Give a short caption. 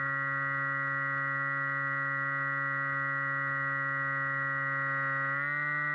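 Electric motor and propeller of an FPV flying wing running in flight, a steady whining hum.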